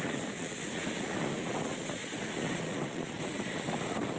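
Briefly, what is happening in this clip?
Wind rushing over the microphone and the hiss of snow scraping underfoot while gliding down a groomed ski slope. It is steady.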